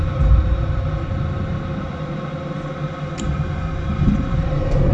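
Lennox EL296 two-stage gas furnace running on its first stage: a steady hum from the combustion inducer motor over a low rumble, with a faint tick about three seconds in and another about four and a half seconds in.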